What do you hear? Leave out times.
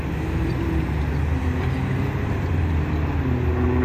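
Railroad crossing bell ringing.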